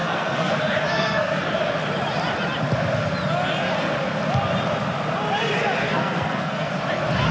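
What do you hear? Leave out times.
Pitch-side audio of professional football played in an empty stadium: players' distant shouts and calls over a steady open-air hum, with a few ball kicks.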